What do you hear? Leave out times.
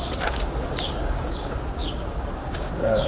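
Garden birdsong.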